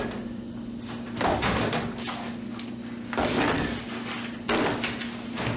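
Four dull thuds and knocks, a second or two apart, over a steady low hum; near the end a loud deep rumble sets in.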